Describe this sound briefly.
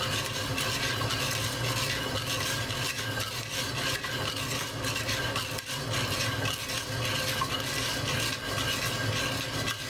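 Coffee beans being stirred in a clay roasting pot: a steady, dense rattle and rustle of many small ticks that keeps on without a break.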